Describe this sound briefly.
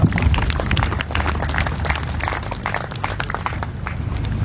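Outdoor ambience at a golf course: low wind noise on the microphone.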